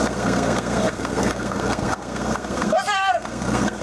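A portable fire pump engine running steadily at idle, under crowd chatter. About three seconds in, a short pitched call rises and falls.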